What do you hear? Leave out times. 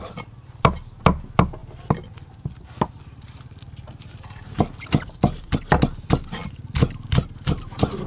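Cleaver chopping wood ear mushrooms on a thick wooden chopping board: sharp, irregular knocks of the blade into the board.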